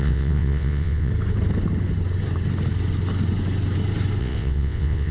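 Suzuki GSR250's 248 cc parallel-twin engine running at a steady pitch as the motorcycle is ridden along, heard from the saddle.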